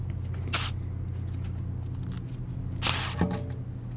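Power ratchet on a long socket extension spinning out oil pan bolts in two short bursts, about a second in and about three seconds in, over a steady low hum.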